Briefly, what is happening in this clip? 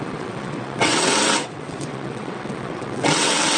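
Industrial sewing machine run in six short stop-start bursts.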